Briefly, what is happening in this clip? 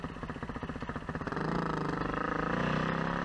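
Off-road motorcycle engine running as the bike is ridden along a muddy lane, revs rising and falling with the throttle.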